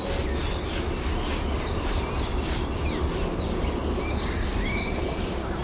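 Outdoor ambience: birds calling in short chirps and quick pitch glides, over a steady low rumble with faint scattered ticks.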